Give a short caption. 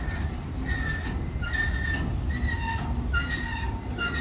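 Freight train of autorack cars rolling past over a low steady rumble.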